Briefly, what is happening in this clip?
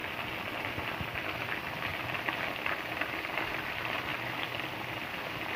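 Squid broth simmering in a wok: a faint, steady bubbling with a patter of small pops.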